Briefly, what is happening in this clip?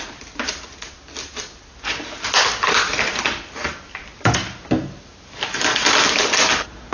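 A cardboard box being opened and unpacked by hand.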